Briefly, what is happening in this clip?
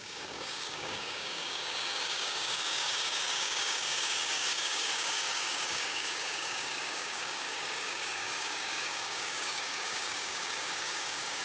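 Kimbolton Fireworks Colour Spinner Catherine wheel, 200 mm across, hissing as it spins.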